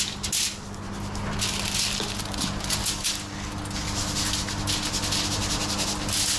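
Salt and pepper shaken from a shaker onto a fish fillet on aluminium foil: a series of short, hissing rattles, coming thicker and steadier over the last few seconds.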